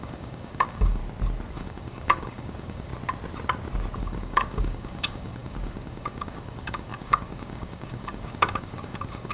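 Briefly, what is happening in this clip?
Screwdriver backing out the screw of a non-collapsible AR-15 buttstock.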